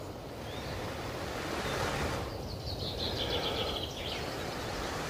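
Two soft, rushing breaths blown into a smouldering dry-grass tinder bundle to coax an ember into flame. Between the two breaths a bird gives a short, rapid high trill.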